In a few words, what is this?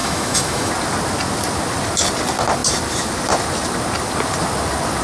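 hobby knife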